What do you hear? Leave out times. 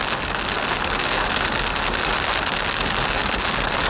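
Steady rush of rain on a car and its tyres on a wet road, heard from inside the cabin.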